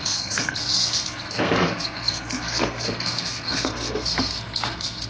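A wooden spoon stirring squid in sauce in an aluminium pot, with irregular light knocks of the spoon against the pot. There is a longer, louder scrape a little under two seconds in.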